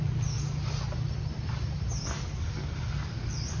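A small bird's short high chirp, dipping then rising in pitch, given three times about a second and a half apart over a steady low rumble.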